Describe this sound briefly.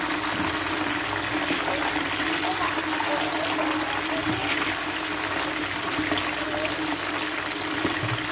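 Chicken wings deep-frying in hot oil in a pan: a steady sizzling and bubbling.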